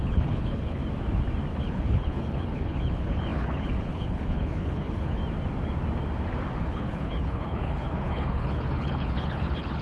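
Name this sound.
birds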